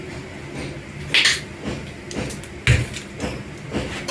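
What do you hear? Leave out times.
Kitchen handling sounds from a plastic sauce squeeze bottle and sandwich-making.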